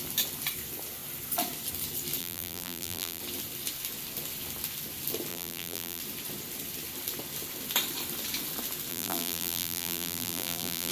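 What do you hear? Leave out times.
Freshly added chopped onions sizzling in a little oil in a nonstick frying pan, a steady hiss with scattered small pops and crackles.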